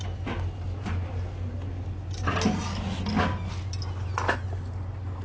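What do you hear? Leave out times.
Metal spatula knocking and scraping on an iron griddle (tawa) as parathas are turned and pressed: a handful of separate clinks.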